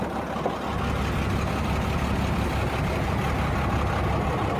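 A truck engine idling steadily, sounding pretty good.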